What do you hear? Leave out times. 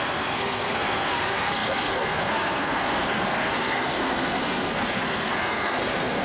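Double-stack intermodal freight train passing close by at about 70 mph: a steady, loud rush of steel wheels on rail with rapid wheel clatter.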